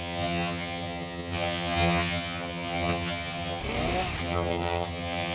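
Chainsaw engine revving up and down over and over.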